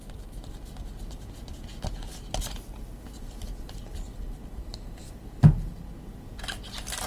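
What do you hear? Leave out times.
Trading card pack wrapper being torn open and crinkled by hand.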